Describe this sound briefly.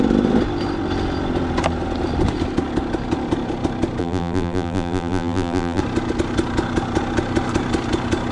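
KTM 300 EXC two-stroke dirt bike engine, heard from the rider's own bike, revving up and down over and over as the throttle is worked on a rough rocky trail.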